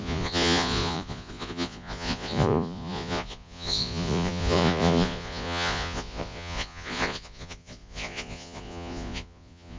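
Handling noise right at the microphone: rustling, scraping and many quick taps, with a louder bump about two and a half seconds in.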